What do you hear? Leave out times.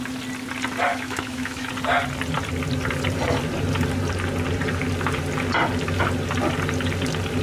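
Wakasagi (pond smelt) tempura deep-frying in a pan of hot oil, bubbling and crackling steadily with scattered sharp pops as the batter crisps. A steady low hum runs underneath.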